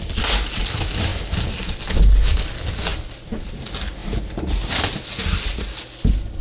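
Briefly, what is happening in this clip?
Clear plastic shrink-wrap being torn and peeled off a cardboard laptop box, crinkling in irregular spells, with several soft knocks as the box is handled.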